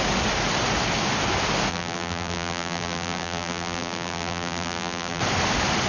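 Stream water rushing steadily over a small rocky cascade, an unbroken hiss.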